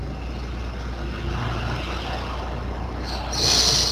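A low steady hum under faint background noise. About three and a half seconds in comes a man's loud hissing breath, lasting under a second, as he comes out of hypnosis.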